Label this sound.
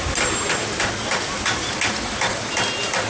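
ticking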